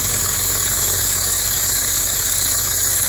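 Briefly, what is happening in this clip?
Vacuum cleaner running steadily, its suction driving a Lego dual-overhead-cam vacuum engine. A fast, even mechanical clatter from the engine runs under the steady hiss of the suction.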